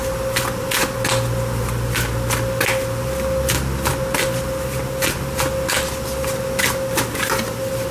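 A deck of oracle cards being shuffled in the hands: irregular light clicks and snaps of card edges, over a faint steady electrical tone.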